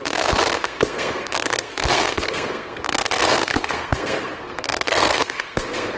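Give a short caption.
Blackboxx Plan B 30 mm firework cake firing shot after shot.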